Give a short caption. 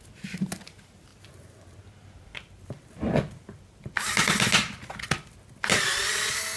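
A few clicks and knocks of the plastic mechanism and tool being handled.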